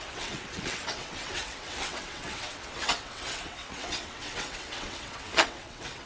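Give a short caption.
Loaded iron-ore freight wagons rolling past, their steel wheels rumbling steadily on the rails, with irregular sharp metallic clacks.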